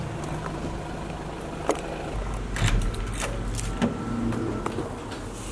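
Street traffic and a low, steady engine rumble as a London black cab's rear door is opened, with sharp knocks about one and a half and two and a half seconds in.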